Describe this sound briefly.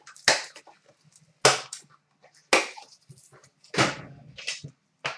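Trading-card box and its plastic wrap being handled and opened by hand.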